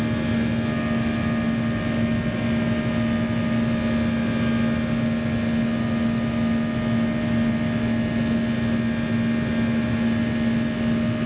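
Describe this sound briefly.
Boeing 737-800's CFM56-7B turbofan engines at climb power, heard inside the cabin just after takeoff: a steady drone with a strong low hum and several fainter steady tones above it.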